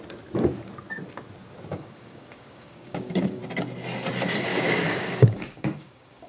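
Metal wire smoker racks knocking and scraping as they are handled and slid into a smoker, with a few sharp knocks, the loudest about five seconds in, and a stretch of rustling in between. A faint low steady hum runs underneath.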